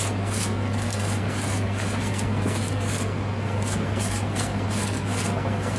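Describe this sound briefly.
Crinkled paper petals of a handmade paper chrysanthemum rustling and scratching in soft, irregular strokes as fingers spread and fluff them, over a steady low hum.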